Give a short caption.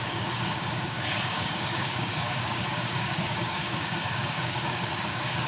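Steady, even noise from a gas stovetop in use, with chicken cooking in a grill pan over lit burners. It holds constant throughout.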